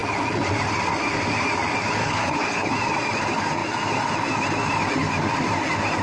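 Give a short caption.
Cordless drill driving a large hole saw through a vehicle's sheet-metal wing panel.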